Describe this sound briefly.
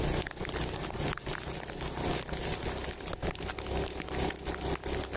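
Crackling wind and rain noise on the microphone of a camera riding on a moving motorcycle in light rain, over a faint steady hum from the motorcycle.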